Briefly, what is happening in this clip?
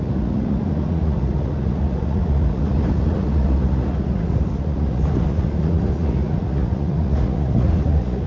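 Steady drone of a Volvo city bus on the move, heard from inside the cabin: engine hum and road rumble.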